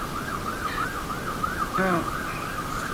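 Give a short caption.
Emergency vehicle siren.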